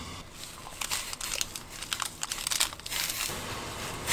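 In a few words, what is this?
water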